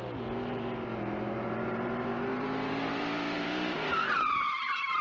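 Car engine accelerating, its pitch climbing steadily, then tyres screeching for about a second near the end.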